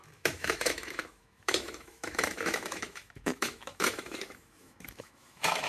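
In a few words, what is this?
toy impacts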